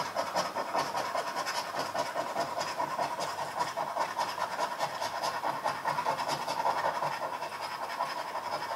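Scratch card being scratched: rapid, continuous short scraping strokes rubbing the coating off the card.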